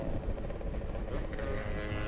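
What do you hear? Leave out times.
Yamaha RX-King two-stroke single-cylinder motorcycle engine running at road speed.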